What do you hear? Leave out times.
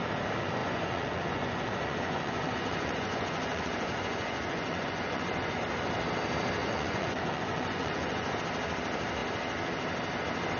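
Bell 206 turbine helicopter running: steady rotor and turbine noise.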